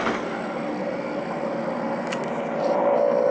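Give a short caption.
Mil Mi-8-family helicopter heard from a distance.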